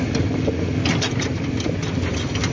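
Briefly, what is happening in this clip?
Engine of a small cargo vehicle running steadily while driving, with the empty metal cargo bed and its hanging chains rattling and clanking over the road.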